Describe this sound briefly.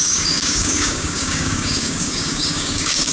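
Forest ambience: faint, short bird chirps, and a few crunching footsteps on dry leaf litter.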